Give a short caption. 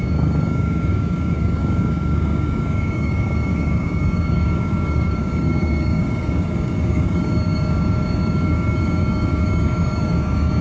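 Helicopter noise heard from on board: a steady low rotor and engine rumble with a thin, constant high turbine whine over it.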